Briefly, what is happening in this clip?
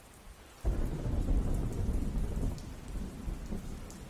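Steady rain falling.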